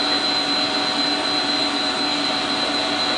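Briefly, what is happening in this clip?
Electric stand mixer running steadily at constant speed, beating frosting in its metal bowl.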